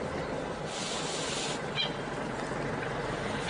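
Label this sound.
animal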